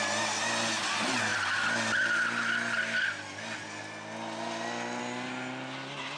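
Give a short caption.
Rally cars driven flat out one after another: petrol engines revving up and dropping off again and again through gear changes and corners.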